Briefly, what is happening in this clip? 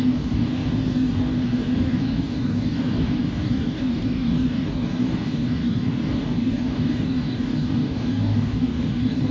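Steady rumble inside the upper-deck cabin of a Boeing 747-8 taxiing, its four GEnx engines running near idle, with a constant low hum over the noise.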